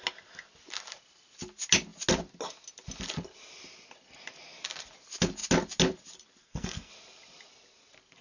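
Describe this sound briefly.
Irregular sharp metallic clicks and taps, some in small clusters, from a steel pin punch worked against a Handi Rifle's receiver to drive out the extractor pin.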